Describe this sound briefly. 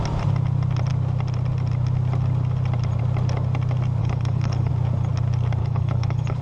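Side-by-side UTV engine running under way, its note shifting up and down several times, with frequent rattling and knocking over it.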